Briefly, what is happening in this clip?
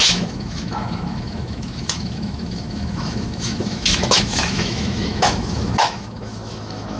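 Light clicks and knocks of metal fittings as the pressure switch and valve assembly is twisted off the tank of an oilless air compressor by hand.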